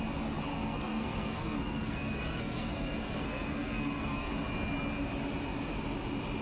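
Stationary ICF MEMU electric train with its pantograph raised, its underfloor electrical equipment running: a steady hum and blowing noise with a thin high whine over it.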